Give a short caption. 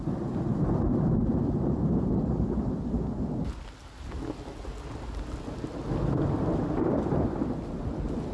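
Rolling thunder from an approaching storm.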